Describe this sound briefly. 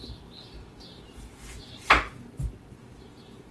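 Fingertip taps on the HP Pavilion x360's glass touchscreen: about six short, soft knocks at uneven spacing.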